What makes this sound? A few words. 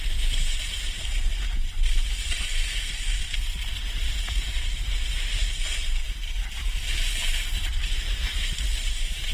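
snowboard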